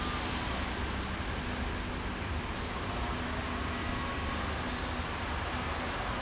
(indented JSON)
{
  "title": "leipzig lindenau, privater see zwischen friesenstraße und wasserstraße",
  "date": "2011-09-01 12:46:00",
  "description": "see auf öffentlich begehbarem privatgrundstück zwischen friesen- und wasserstraße hinter der sportanlage, direkt an der kulturwerkstatt. eicheln fallen ins wasser, schritte, vogelstimmen, sogar eine hummel kurz am mikrophon, im hintergrund eine motorsäge und autos. und zwei nieser...",
  "latitude": "51.34",
  "longitude": "12.33",
  "altitude": "106",
  "timezone": "Europe/Berlin"
}